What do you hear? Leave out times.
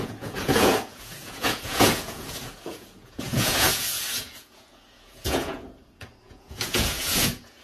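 Large cardboard box being torn open by hand, in irregular ripping and crackling bursts.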